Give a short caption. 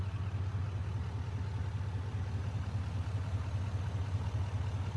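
Duramax 6.6-litre turbo-diesel V8 of a 2020 GMC Sierra 2500HD idling steadily, heard up close in the open engine bay.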